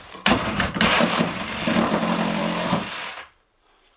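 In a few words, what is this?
power saw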